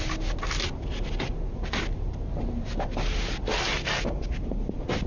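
Short bursts of soft rustling and scraping as hands handle incense sticks while lighting them.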